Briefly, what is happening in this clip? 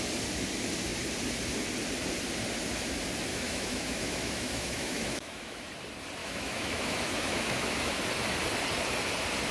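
Mountain stream rushing over rocks and pebbles.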